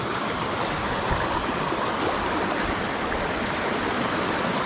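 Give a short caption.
River rapids rushing over and between rocks.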